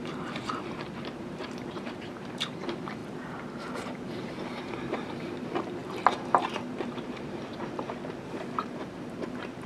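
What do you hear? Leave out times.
Close-miked eating sounds: biting into corn on the cob and chewing, with many short crunches and wet mouth clicks scattered throughout.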